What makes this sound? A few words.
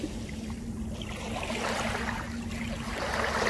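sea waves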